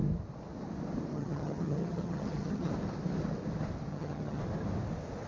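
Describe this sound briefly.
Whitewater rapids rushing and churning around an inflatable raft, a dense steady roar of water.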